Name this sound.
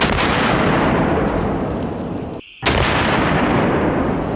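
rifle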